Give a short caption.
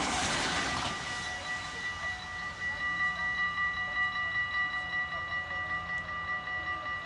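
Dutch level-crossing warning bell ringing in a quick, even rhythm.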